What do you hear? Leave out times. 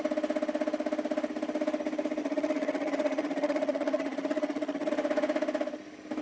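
Small lathe running an end mill through aluminium plate: a steady motor-and-spindle hum with the cutting noise on top, a heavy load for such a small lathe.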